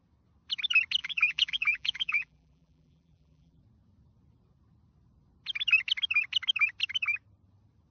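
Wild white-eared bulbul singing two short, rapid warbling phrases, each under two seconds long, about five seconds apart.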